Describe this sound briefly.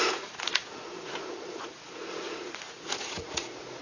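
Silicone spatula rubbing spice cake mix through a fine-mesh metal sieve: faint, uneven scratchy brushing that comes and goes.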